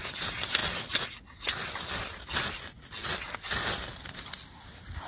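Ferrocerium rod (fire steel) scraped hard with a striker: several long rasping strokes throwing sparks into dry wood shavings, dying down over the last second or so as the shavings catch.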